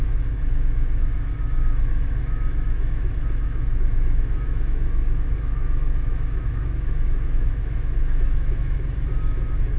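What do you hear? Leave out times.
Excavator diesel engines running steadily with a low rumble.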